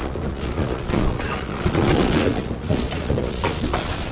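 Cardboard lid of a long shipping box being worked loose and lifted off: soft scraping and rustling of cardboard with a few light taps.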